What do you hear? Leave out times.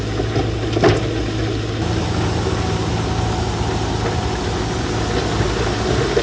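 Heavy earthmoving machinery's diesel engine running with a steady low rumble.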